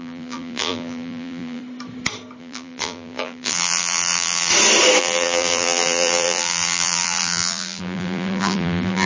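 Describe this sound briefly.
Angle grinder cutting metal at the rusted terminal box of an old three-phase electric motor.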